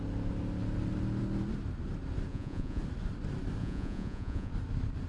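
Honda VFR motorcycle's V4 engine running at steady speed under way, its note rising gently. About one and a half seconds in, the engine tone drops away under a steady rush of wind noise on the microphone, and the engine note comes back near the end.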